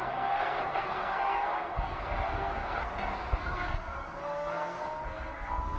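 Peugeot 205 proto rally car's engine pulling hard under acceleration; its pitch climbs and falls back several times as it shifts gear. From about two seconds in, a low rumble of wind buffets the microphone.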